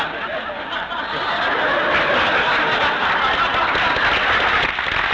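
Live studio audience laughing and applauding after a punchline, a long unbroken wave of laughter and clapping. It has the narrow, muffled sound of an old radio broadcast recording.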